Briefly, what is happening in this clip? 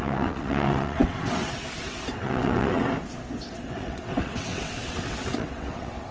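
Carpet extraction wand working a carpet: a steady suction roar.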